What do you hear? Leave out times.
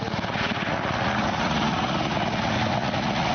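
Swiss Air Force AS332 M1 Super Puma helicopter flying close by: main rotor and twin turboshaft engines running loudly and steadily.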